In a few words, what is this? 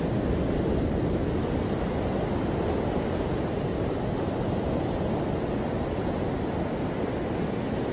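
ocean waves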